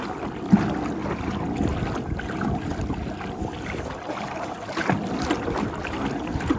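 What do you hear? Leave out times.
Small waves lapping and slapping against the hull of a kayak.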